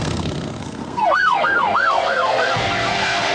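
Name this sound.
police siren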